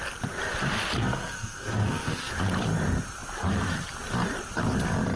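A person breathing hard and heavily from effort, about two breaths a second, over water and boat noise from an inflatable boat being forced through a weedy bog channel.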